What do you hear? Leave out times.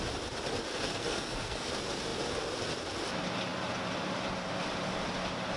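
1977 Gleaner M2 combine running while it harvests corn.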